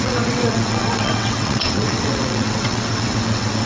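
Steady low hum, with a faint click just after a second and a sharper metallic click a little under two seconds in as the locking pliers holding the hot bolt knock against the elevator chain pin.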